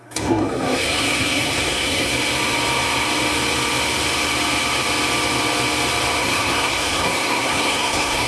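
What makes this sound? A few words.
table saw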